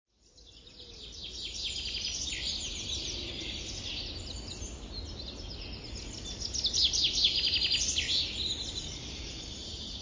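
Several birds singing and chirping, with quick trills and repeated short notes, over a low steady rumble of outdoor ambience; it fades in just after the start, and the birdsong is busiest around the seventh to eighth second.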